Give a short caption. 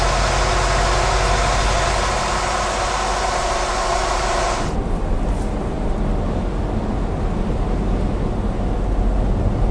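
Ram 1500's 5.7-liter Hemi V8 through a Corsa 3-inch Sport dual rear-exit stainless exhaust, running steadily at low revs, heard at the tailpipe.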